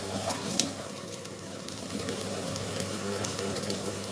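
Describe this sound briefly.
Batata poha (flattened rice with potatoes and fried onions) sizzling in a hot wok, with fine crackles over a steady low hum.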